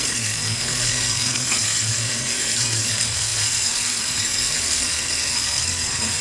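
Milling machine running with an end mill in a drill chuck, cutting a slot into a welded aluminium motorcycle cylinder head: a steady mechanical running noise with a constant high hiss over a low hum.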